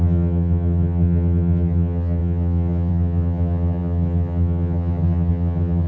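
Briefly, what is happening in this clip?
Steady low rumble of a car driving, heard from inside the cabin: engine and tyre noise on a snow-covered road.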